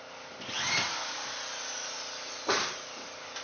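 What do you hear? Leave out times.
Corded drywall screw gun driving screws into a drywall sheet.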